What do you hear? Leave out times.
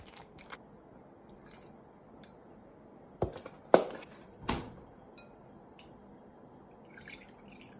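Plastic wrappers of individually packed kirimochi rice cakes crinkling as they are torn open.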